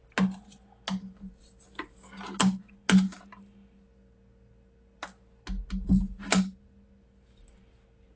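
Sharp clicks and taps of a date stamp and ink pad being handled, with the pad's case opened and the stamp inked. Around six seconds in comes a short cluster of heavier knocks with a dull thud as the stamp is pressed down onto the paper.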